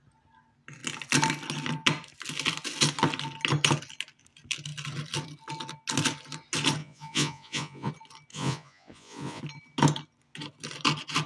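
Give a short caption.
A metal fork crushing BN chocolate-filled sandwich biscuits in a glass bowl.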